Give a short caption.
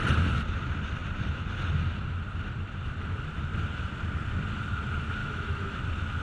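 Bajaj Pulsar RS200 motorcycle cruising at highway speed, heard as steady wind rushing over the microphone with the bike's single-cylinder engine running underneath.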